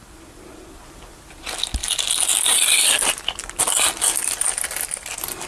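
Clear plastic bag of multimeter test leads crinkling and crackling as it is lifted out of the case and handled, starting about two seconds in.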